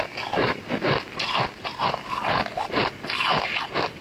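Teeth biting and chewing into a frosty block of purple-coloured ice: a quick, steady run of sharp crunches, several a second.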